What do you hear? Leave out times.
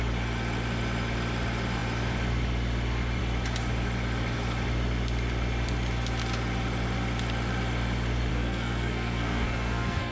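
Kubota LX2610 compact tractor's three-cylinder diesel engine running steadily while it works a grapple loader.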